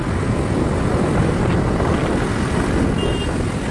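Steady rush of wind and road noise on a moving motorcycle, loud and buffeting the phone's microphone.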